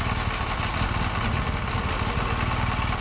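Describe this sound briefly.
BMW motorcycle engine running while riding, with wind and road noise.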